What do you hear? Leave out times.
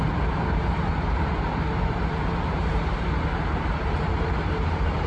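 Diesel engine of a RELCO-built maintenance-of-way locomotive running steadily, a low rumble with a constant hum.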